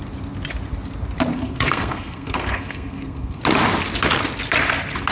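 Sharp knocks of rattan weapons striking shields and armour in armoured combat sparring: a few scattered blows, then a quicker flurry starting about three and a half seconds in.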